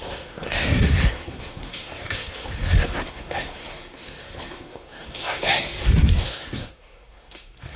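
A person clambering over rock in a narrow mine passage: boots scuffing and knocking on stone, clothing and climbing gear rustling, and effortful breathing, with three heavier thuds.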